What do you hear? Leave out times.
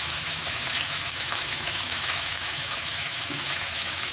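Sliced onions sizzling steadily in hot mustard oil in a kadai (Indian wok). A metal spatula stirs them, with a few short scrapes against the pan.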